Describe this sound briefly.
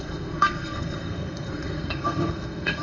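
A utensil clinking and tapping against a plate as cooked eggplant is served onto it: about eight scattered sharp clicks.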